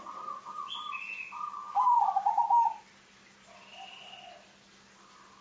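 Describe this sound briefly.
Caged zebra dove (perkutut, a crossing-bred bird) singing its trilled, staccato coo.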